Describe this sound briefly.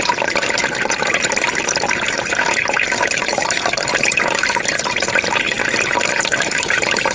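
Small forest stream running over rocks in little cascades: a steady, even rush and trickle of water.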